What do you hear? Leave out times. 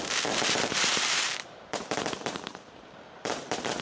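A 100-shot, 0.8-inch consumer firework cake firing its shots in quick succession: sharp launch pops and bursts run together with the crackle of glittering stars, in bunches with short gaps between them.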